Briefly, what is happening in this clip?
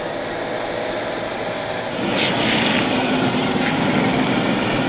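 A 1/10-scale RC crawler on an SCX10 III chassis running, its motor and drivetrain going steadily, slowed down to half speed, in several short clips that change abruptly.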